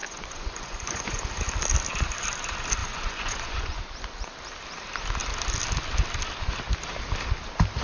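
Uneven low rumble of wind buffeting the microphone over a steady hiss of heavy rain on the water. A Shimano Antares DCMD baitcasting reel is being wound to retrieve the lure, with faint ticking, and the rumble grows louder about halfway through.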